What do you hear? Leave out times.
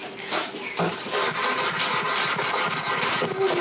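Hand-sanding a hardened steel knife blade with a flat abrasive block.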